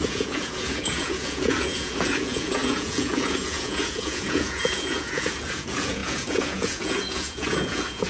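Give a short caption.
Hand-milking of a Holstein Friesian cow: jets of milk squirting from the teats into a stainless steel pail, a quick, uneven run of spurts.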